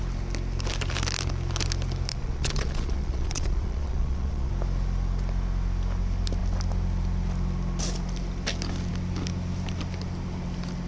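Scattered, irregular crunches and clicks of someone walking over gravel and camp litter, over a steady low hum.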